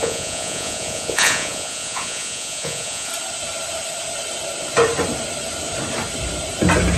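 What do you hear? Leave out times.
Hands working with food and a metal cooking pot: scattered light clicks and knocks of the pot and utensils, with soft handling noises in between, over a faint steady background hum.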